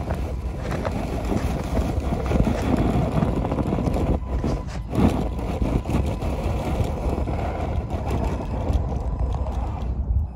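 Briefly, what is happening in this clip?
RC scale crawler driving through deep snow: its electric motor and gears running under load while the tyres churn and crunch the snow, with many small crackles.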